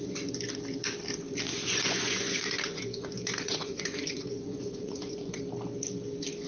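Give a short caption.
Cats eating wet food from ceramic bowls: faint chewing and lapping with many small clicks, and a few sharper knocks against the bowl.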